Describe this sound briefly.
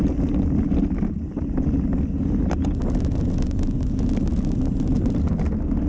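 Wind buffeting an action camera's microphone as a mountain bike descends fast, with a steady low rumble of tyres on the trail and frequent rattles and knocks from the bike over rough ground.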